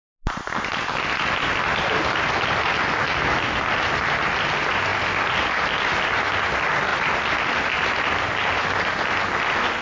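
Audience applauding, a dense steady clatter of many hands that cuts in abruptly about half a second in.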